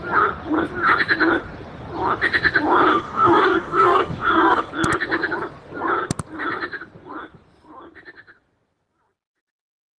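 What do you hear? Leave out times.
Frogs croaking.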